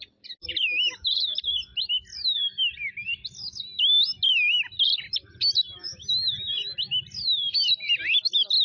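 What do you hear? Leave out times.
Oriental magpie-robin singing: rapid, varied whistles and chirps in long bursts.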